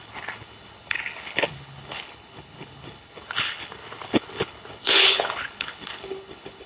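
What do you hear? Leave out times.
Toppings being added to glass dishes of slime.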